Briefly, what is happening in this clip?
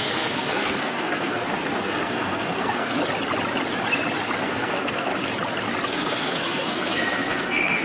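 Steady trickling, babbling stream water.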